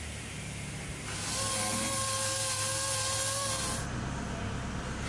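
A power tool running for about two and a half seconds, a steady hissing whir with a held whine. A second stretch of hiss with a higher whine starts near the end.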